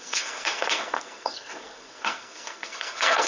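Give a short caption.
Close-up handling sounds: an irregular run of small clicks, taps and brief rustles, with no steady or pitched sound.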